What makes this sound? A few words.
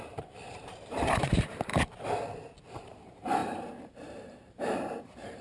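breathing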